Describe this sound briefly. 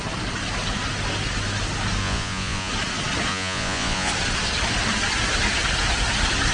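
City road traffic rumble with vehicle engines passing.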